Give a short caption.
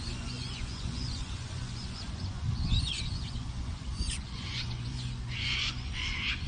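Australasian swamphen chicks peeping.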